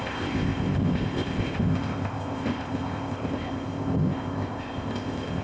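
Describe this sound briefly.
Diesel-hauled freight train passing close by.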